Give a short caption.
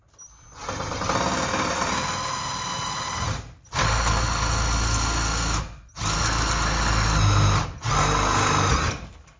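Cordless drill boring into a galvanized steel garage-door reinforcement strut, run in many short trigger bursts.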